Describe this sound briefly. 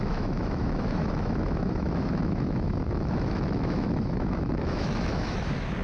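Loud, steady wind buffeting on the camera microphone of a Yamaha R15 M motorcycle riding at road speed.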